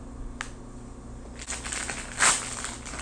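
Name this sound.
wrapper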